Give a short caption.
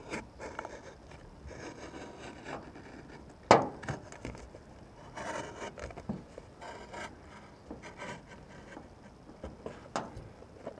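A folding utility knife cutting and scraping through the cardboard wall of a Pringles can, with the can rubbed and shifted on a canvas pad. There are scattered sharp clicks and knocks throughout.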